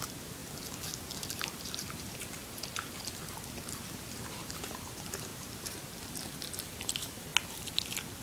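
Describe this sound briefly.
A small dog gnawing and chewing a rawhide chew.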